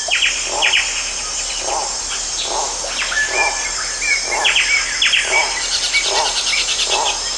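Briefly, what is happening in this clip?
Rainforest ambience.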